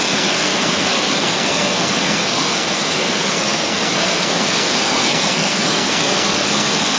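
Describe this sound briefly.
Jewel Changi Airport's Rain Vortex, an indoor waterfall pouring from an opening in the glass dome into a pool below, making a steady, even rush of falling water.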